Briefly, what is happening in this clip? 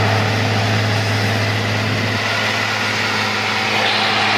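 Heavy log truck's engine running steadily as the loaded truck drives slowly past close by.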